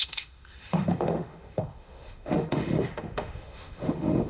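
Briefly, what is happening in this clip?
Water pump pliers working the nut of a PVC bulkhead fitting against the curved wall of a plastic rain barrel.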